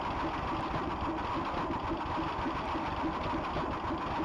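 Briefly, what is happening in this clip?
Antique hit-and-miss stationary gas engine running close up, a loud steady mechanical sound from the engine and its valve and igniter gear.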